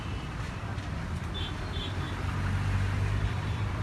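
Road traffic: a vehicle engine running close by with a steady low hum that grows louder about halfway through, as if passing. Two short high chirps sound about one and a half seconds in.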